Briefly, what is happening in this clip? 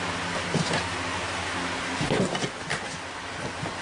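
Scattered knocks and bumps on a cardboard box as a cat inside it swats and pushes at another cat's tail, over a steady background hiss and low hum.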